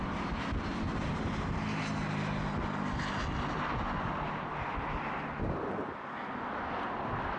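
Jet engines of an RAF Airbus A330 Voyager, twin Rolls-Royce Trent 700 turbofans, as a steady rushing drone as the airliner descends on approach with its gear down. A low hum under it fades about five and a half seconds in, and wind buffets the microphone throughout.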